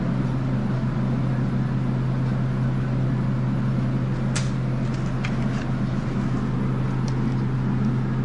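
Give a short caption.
Steady low machine hum of a walk-in dairy cooler's refrigeration running.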